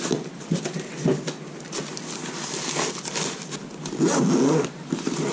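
Zipper on a soft fabric drone shoulder bag being pulled shut, a raspy run of zipping amid light knocks and rustling as the bag is handled.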